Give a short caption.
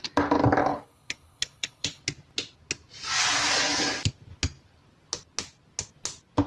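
Hard plastic model-kit parts clicking and snapping as pieces are pressed together and broken off the sprue: a quick irregular run of sharp clicks, some in little clustered rattles.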